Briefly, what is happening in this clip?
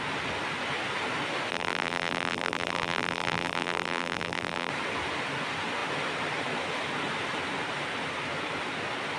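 Aluminium pot of vegetable soup at a rolling boil, bubbling steadily.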